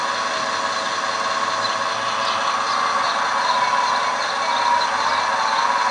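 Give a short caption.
Electric hydraulic pump of a full-hydraulic 1/14-scale RC CAT excavator whining steadily as the arm and bucket move, its pitch wavering up and down with the load.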